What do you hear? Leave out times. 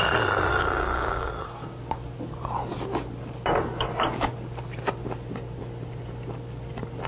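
Chopsticks clicking against plates and a tabletop grill pan, with chewing of hot grilled food, over a low steady hum.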